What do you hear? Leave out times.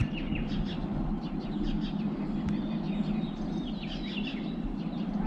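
Small birds chirping and twittering, faint and scattered, over a steady low background hum.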